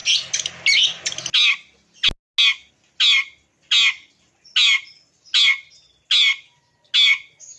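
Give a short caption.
Long-tailed shrike (cendet) calling: a fast run of chattering notes.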